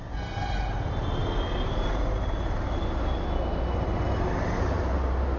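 Steady motor-vehicle and road traffic noise with a continuous low rumble.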